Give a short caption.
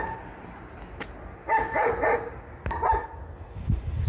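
Dog barking in short bouts of quick barks.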